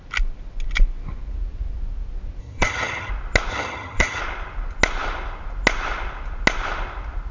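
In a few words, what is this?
pistol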